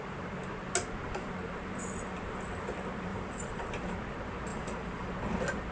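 Cloth being handled at a sewing machine: a sharp click about half a second in, a brief rustle about one and a half seconds in, and a few small clicks later, over a steady low hum. No stitching rhythm is heard.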